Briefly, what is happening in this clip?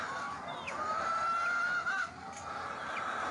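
A flock of caged laying hens clucking and calling continuously, many voices overlapping, with a few short rising calls standing out.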